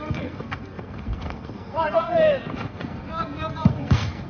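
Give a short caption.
Men shouting and calling during a small-sided football match, in several short bursts.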